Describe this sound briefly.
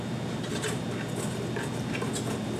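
KitchenAid stand mixer motor running steadily, its wire whisk beating lace icing mix in a stainless steel bowl, with a few light clicks.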